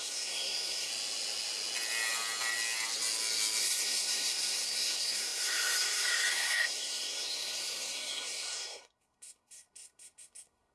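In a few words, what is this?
wire wheel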